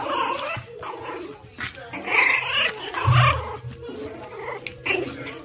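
Pug puppies play-fighting, giving high, squeaky growls and yelps in several short bursts, the longest about halfway through.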